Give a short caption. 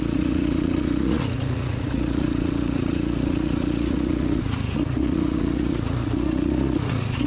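2006 Yamaha Raptor 700R's single-cylinder four-stroke engine running under throttle as the quad is ridden.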